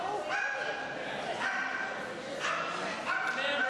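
A dog whining in a string of drawn-out, high-pitched cries, each held at a steady pitch for under a second, one after another. The sound echoes in a large indoor arena.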